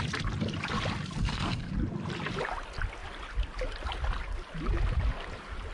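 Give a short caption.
Sea water lapping and splashing around a small outrigger boat, with wind rumbling on the microphone.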